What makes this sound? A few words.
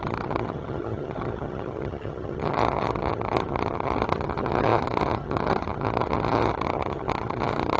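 vehicle interior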